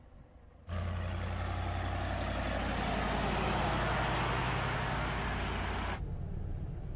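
A vehicle on the move: a steady engine drone under loud wind and road noise, which starts abruptly about a second in and cuts off abruptly near the end.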